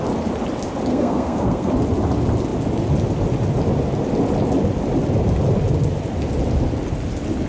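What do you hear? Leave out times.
Thunderstorm: steady rain with long, rolling thunder rumbles.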